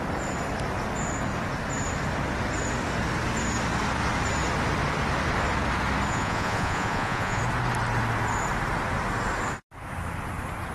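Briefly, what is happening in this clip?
Outdoor woodland ambience.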